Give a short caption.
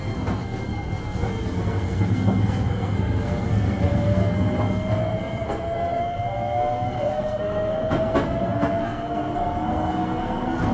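Hankyu 9300 series electric train heard from inside a car as it pulls away and accelerates. The traction motors' whine climbs steadily in pitch as speed builds.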